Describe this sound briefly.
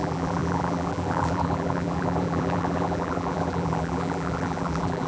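Steady outdoor background: a low, even droning hum with faint high-pitched chirps over it.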